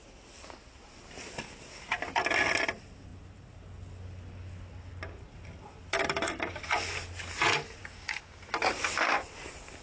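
Plastic hubcaps being handled: scraping and clattering in three short spells, as one wheel cover is put aside and the next is picked up.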